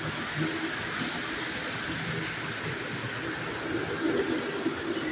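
Electric model trains running on a layout: a steady rumble and whir of motors and wheels on the track, with a few light clicks about three and a half to four and a half seconds in.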